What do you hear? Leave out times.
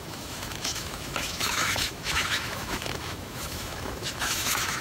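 Pages of a glossy photo book being turned by hand, one after another.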